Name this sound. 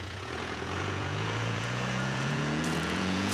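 car engine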